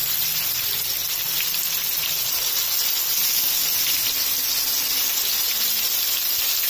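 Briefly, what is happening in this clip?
Masala-marinated fish pieces frying in hot oil on a tawa.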